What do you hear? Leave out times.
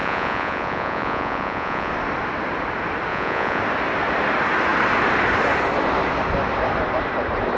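Gulfstream G550 business jet on final approach, its twin Rolls-Royce BR710 turbofans growing steadily louder as it comes in to land.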